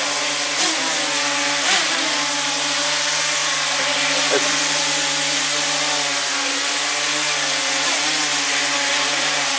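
Homemade RC tricopter in a carbon-fibre sphere cage hovering, its motors and propellers giving a steady hum that holds one pitch with only slight wavers.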